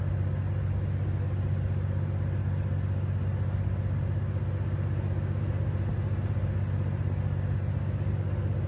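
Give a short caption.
Steady low drone of a high-speed boat's engines running at an even cruising speed, with no change in pitch or level.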